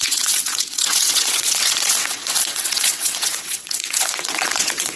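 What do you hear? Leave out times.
Tissue paper being crinkled and rustled by hand, a quiet crackling that comes in waves with a few short pauses.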